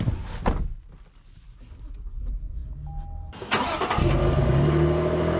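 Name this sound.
truck engine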